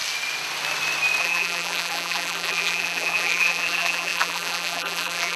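Steady rain falling, an even hiss of drops with a low steady hum beneath. Two faint, thin, high whistling tones sound briefly, about a second in and again about three seconds in.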